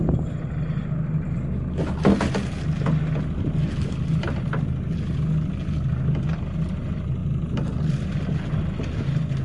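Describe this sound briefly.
A boat's engine running steadily with a low hum, with scattered clicks and knocks on top.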